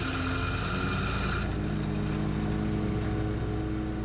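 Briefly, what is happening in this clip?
Wood chipper's Honda GX390 single-cylinder petrol engine running at full throttle while leafy branches are fed in and chipped. The engine's pitch dips under the load and recovers several times.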